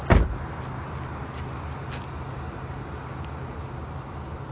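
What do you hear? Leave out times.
Steady low hum of a running engine, like a vehicle idling close by.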